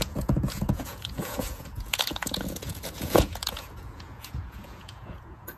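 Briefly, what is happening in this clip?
Irregular scraping and rustling of hands and tools on a large cardboard carton, with small metallic clicks and clinks from pliers prying out the carton's staples.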